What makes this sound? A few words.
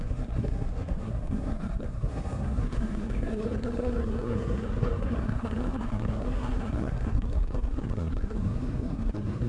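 motorcycle engine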